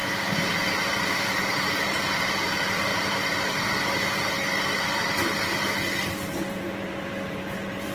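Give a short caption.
A steady machine hum with several constant tones and a hiss on top.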